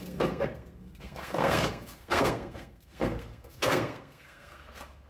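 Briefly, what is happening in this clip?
The roof lining of a Holden WB ute cab being ripped down by hand in a series of hard tugs, each a short burst of rustling, tearing and knocking, about six in all.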